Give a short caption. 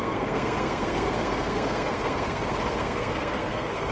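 Class 14 diesel-hydraulic locomotives running, heard in three stretches joined by two abrupt cuts. The last and loudest stretch has a steady whine over the engine noise.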